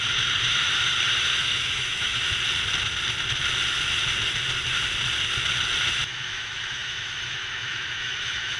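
Motorbike riding at speed, heard from a camera on the bike: a steady rush of wind over the microphone with the engine's low hum underneath. The level drops slightly about five and a half seconds in.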